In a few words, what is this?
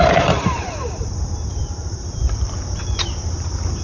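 hand mixer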